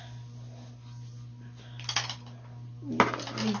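Makeup products being handled off to the side: a few sharp clicks and clatters of small containers, the loudest cluster near the end, over a steady low hum.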